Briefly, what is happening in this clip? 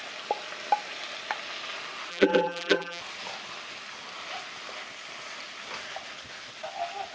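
Udon noodles sizzling as they are stir-fried in a wok with meat, shrimp and vegetables in sauce, a wooden spatula scraping and tapping against the pan.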